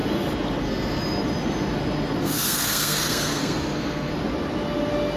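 Metro Bilbao electric train at an underground platform, a steady rumble with a sharp burst of compressed-air hiss about two seconds in that lasts about a second.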